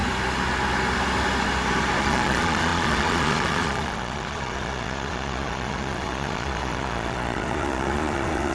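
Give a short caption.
JCB backhoe loader's diesel engine running under load as the machine pushes soil with its front bucket, its pitch rising and falling with the throttle.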